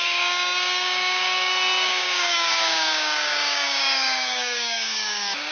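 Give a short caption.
Handheld rotary tool with a cut-off disc cutting through a printed circuit board: the motor whine sags in pitch each time the disc bites into the board and climbs back between cuts, over a gritty cutting hiss.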